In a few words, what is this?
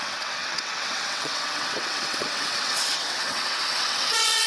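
fire engine siren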